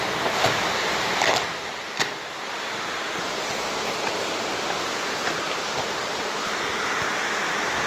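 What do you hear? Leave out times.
A steady rushing hiss.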